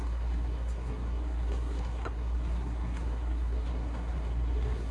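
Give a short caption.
Steady low rumble, with a few short clicks and taps scattered through it.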